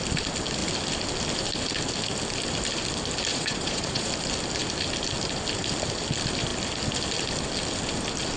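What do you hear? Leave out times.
Underwater ambience.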